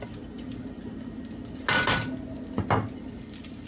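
Kitchenware clattering beside the stove: one sharp knock with a brief ringing tone about halfway through, then two quick knocks close together about a second later, over a faint steady sizzle from the frying pan.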